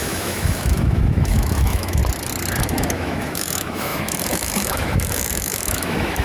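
Fishing reel being wound in, its mechanism clicking and whirring, with wind rumbling on the microphone.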